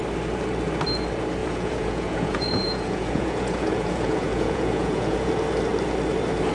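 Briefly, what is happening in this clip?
Automatic ramen cooker's button beeps.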